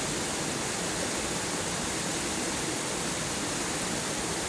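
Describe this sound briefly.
Heavy storm rain falling in a steady, dense downpour, an even rushing hiss with no let-up.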